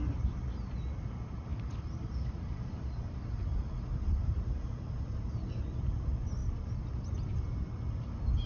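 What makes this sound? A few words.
cow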